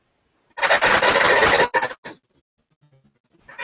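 Soft, breathy laughter from a person: a pulsing burst of laughing breaths about a second in, and a shorter chuckle near the end.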